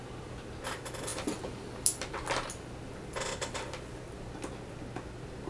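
Light clicks and rustles of multimeter test probes and their leads being picked up and handled, with one sharper click about two seconds in, over a faint steady low hum.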